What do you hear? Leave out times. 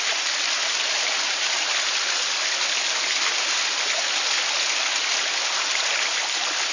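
Small mountain waterfall splashing down over rocks: a steady rush of falling water.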